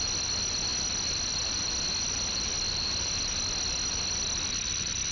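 A steady high-pitched ringing, two held tones over a faint hiss.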